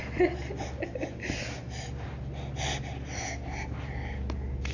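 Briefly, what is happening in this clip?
Eight-month-old baby's short breathy gasps and little pitched squeals and grunts as she crawls.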